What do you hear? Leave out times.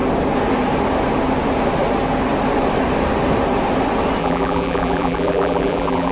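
Siemens C651 metro train running steadily in a tunnel, heard from inside the passenger car: a constant rumble of wheels on rail with a faint steady hum.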